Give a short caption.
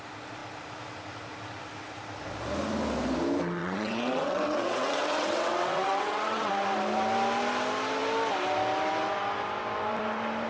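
Two supercars accelerating hard side by side, their engines climbing in pitch through several upshifts, each shift a brief dip before the next climb.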